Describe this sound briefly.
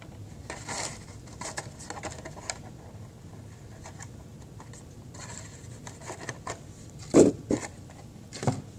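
Scissors snipping and working through a thin plastic flower pot, with scattered clicks and crackling of the plastic as the pot is turned in the hands.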